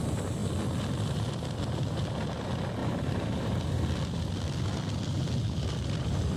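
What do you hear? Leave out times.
Motorcycle riding at road speed: the engine runs steadily under a heavy rush of wind on the microphone.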